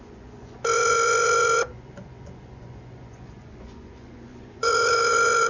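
Ringback tone of an unanswered phone call, played through a phone's speakerphone: two one-second pulses of a steady, buzzy tone, four seconds apart.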